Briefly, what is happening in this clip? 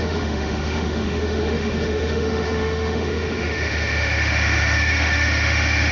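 John Deere 6506 tractor and slurry tanker running steadily while injecting slurry: a deep continuous engine hum.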